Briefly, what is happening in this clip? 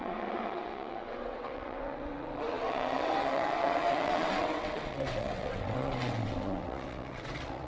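Rally car engines accelerating hard through the gears as cars pass on the asphalt stage, the pitch climbing and dropping with each shift.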